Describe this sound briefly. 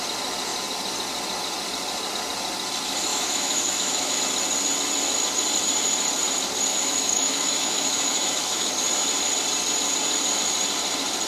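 Metal lathe running as the cutting tool turns a taper on a spinning round bar, fed by the compound slide.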